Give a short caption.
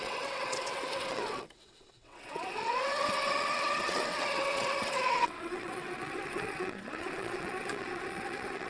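Electric motors and gear drivetrains of 1/10-scale RC crawlers whining under throttle on a climb, the pitch rising as they spool up and settling as they crawl.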